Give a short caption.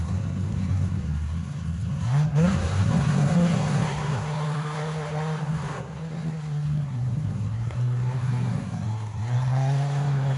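Compact demolition derby cars' engines revving hard and rising and falling in pitch as they push against one another, with several sharp bangs of car bodies colliding.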